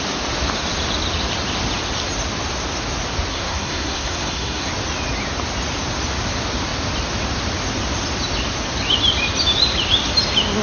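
Summer forest ambience: a faint steady hiss with a light low rumble of air, insects buzzing, and small birds giving scattered high chirps, with a quick run of brighter chirps near the end.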